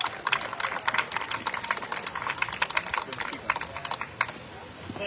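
Scattered applause from a small audience: separate, irregular hand claps for about five seconds that then die away, with faint crowd voices underneath.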